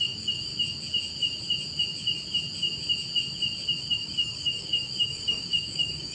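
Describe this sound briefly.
Night insects chirping.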